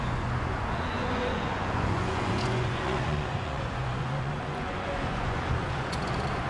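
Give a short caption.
Steady street traffic noise: a constant rumble of motor vehicles with a low engine hum.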